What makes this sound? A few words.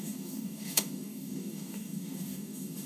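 flashcards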